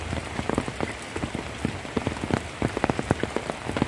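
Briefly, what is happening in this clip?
Heavy rain falling: a steady hiss with many sharp, irregular drop strikes close by.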